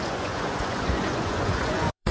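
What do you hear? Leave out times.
A shallow mountain stream flowing over stones: a steady rushing of water.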